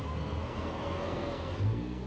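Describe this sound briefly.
A motor engine running past.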